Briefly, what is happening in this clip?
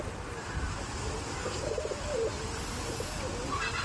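Domestic pigeons cooing, a low bubbling coo repeated several times.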